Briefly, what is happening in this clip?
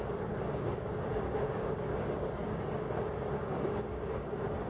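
Kanto Railway Joso Line diesel railcar KiHa 102 under way, heard from inside just behind the driver's cab: a steady drone of engine and running gear with a few faint clicks from the wheels on the rails.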